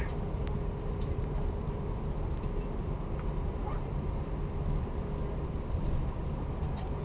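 Cabin noise of an Airbus A340-600 taxiing: a steady low rumble from the idling engines and rolling airframe, with a faint steady hum over it. A short squeak sounds right at the start.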